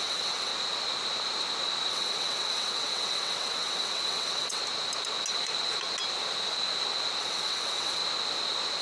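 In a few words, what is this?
insects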